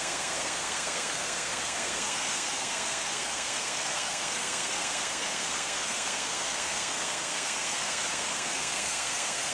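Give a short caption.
City fountains running: vertical and arcing water jets and overflow cascades splashing into their pools in a loud, even rush of water.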